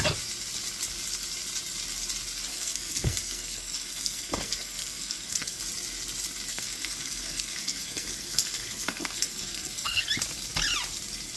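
Onions frying in a pot: a steady sizzle full of fine crackles. A few dull knocks break through it, the loudest about a quarter of the way in, and there is a short squeak about two-thirds through.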